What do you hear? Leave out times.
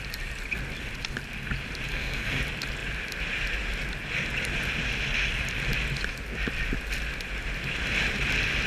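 Skis hissing steadily over snow on a downhill run, with wind rumbling on the camera microphone.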